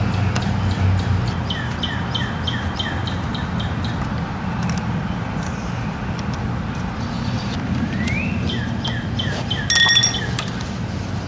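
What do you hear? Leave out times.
Small songbird chirping, a quick run of short repeated notes, over a low steady background hum.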